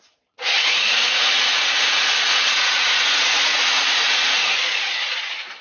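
A 620-watt corded mains hammer drill, run from a 1000-watt inverter on a 12 V battery, spins up about half a second in, runs steadily for about four seconds, then winds down near the end; the inverter is carrying the drill's load.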